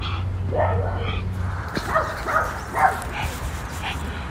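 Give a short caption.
A small dog giving a string of short, faint whines and yips, the excited cries of a dog eager to go on its walk.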